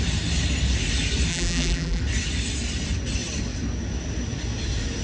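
Norfolk Southern double-stack intermodal container cars rolling past, their wheels giving a steady low rumble on the rails with a hiss above it.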